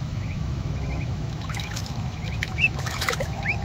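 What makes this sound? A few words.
duckling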